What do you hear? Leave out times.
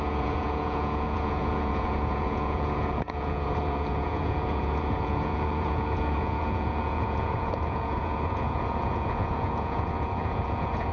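Motorboat engine running under way.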